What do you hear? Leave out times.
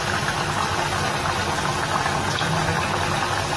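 Mathri, discs of wheat-flour dough, sizzling in hot oil as they deep-fry slowly over a low flame: a steady, fine crackle of oil bubbling.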